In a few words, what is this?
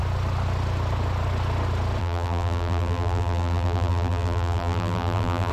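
engine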